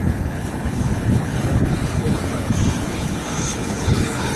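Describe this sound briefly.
Electric ducted fan of a 90 mm RC F-104 Starfighter jet running in flight, a thin high whine that falls slowly in pitch over a rushing noise.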